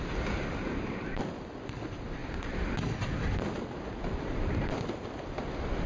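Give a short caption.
Aerial firework shells bursting overhead.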